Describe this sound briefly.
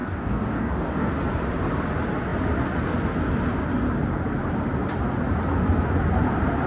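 Downtown city street traffic.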